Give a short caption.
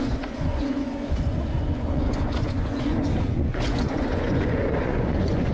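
Mountain bike riding down a rough freeride trail: a steady rumble of tyres on dirt with the bike rattling over bumps, and wind rushing over the helmet camera's microphone. The noise dips briefly a few times.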